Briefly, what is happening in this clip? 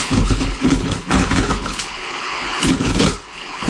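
Parts of a plastic artificial Christmas tree being handled and fitted together: irregular rustles, clicks and knocks, with a couple of longer scrapes, over a steady whooshing background noise.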